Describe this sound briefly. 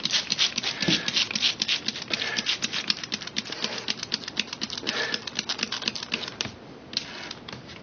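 Plastic trigger spray bottle of diluted white glue (scenic cement) being pumped again and again onto ground-foam scenery, giving a jet rather than a mist.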